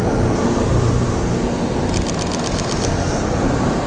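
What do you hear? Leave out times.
City street traffic: vehicle engines running.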